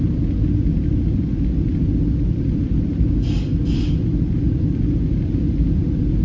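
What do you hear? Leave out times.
Steady low rumble inside a moving NJ Transit Comet V passenger coach: wheels on rails and running gear carried through the car body.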